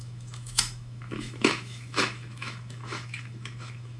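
Biting into and chewing a mustard-topped Kit Kat chocolate wafer bar: a run of crunches and mouth clicks, the sharpest about one and a half seconds in, over a steady low hum.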